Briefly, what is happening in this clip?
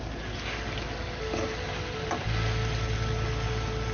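Chicken pieces, cashews and dried chillies sizzling in a metal wok as they are stir-fried with a wooden spatula, with a steady hiss and a few scrapes and taps of the spatula against the pan.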